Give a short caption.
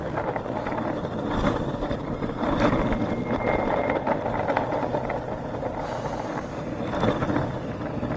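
Longboard wheels rolling.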